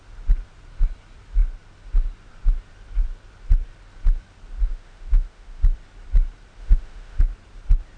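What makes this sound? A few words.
footsteps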